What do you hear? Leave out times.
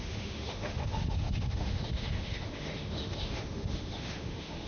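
Chickens clucking.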